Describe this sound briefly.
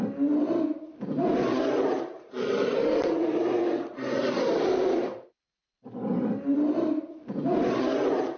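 Polar bear growling.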